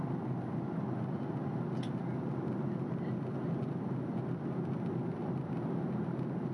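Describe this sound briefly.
Steady low roar inside the cabin of a Boeing 767-400ER in flight. It is the noise of its twin General Electric CF6 turbofans and the airflow over the fuselage, heard from a window seat, with a few faint clicks.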